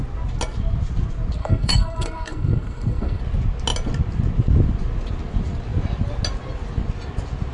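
Utensils and hands clinking against ceramic plates and bowls during a meal: a few scattered sharp clinks, the loudest about two seconds in, over a low rumble of handling.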